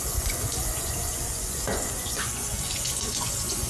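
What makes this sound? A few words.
faucet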